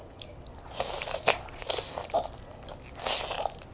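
Close-miked eating: biting and chewing curried meat on the bone with rice, heard as short bursts of mouth noise, the loudest about a second in and again just past three seconds, with small clicks between.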